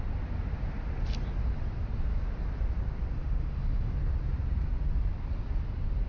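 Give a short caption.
Outdoor city ambience: a steady low rumble of distant traffic.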